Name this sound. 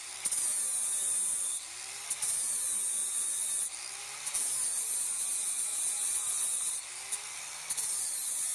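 angle grinder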